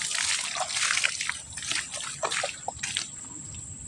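Water splashing and trickling with scattered drips, dying away after about three seconds.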